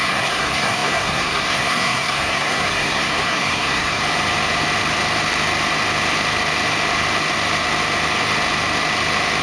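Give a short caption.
Heavy truck tractor unit's diesel engine idling steadily.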